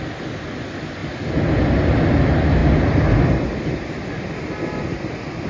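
Pacific surf breaking and washing on the beach, a steady rush with one louder, deeper surge from about a second in until nearly three and a half seconds in.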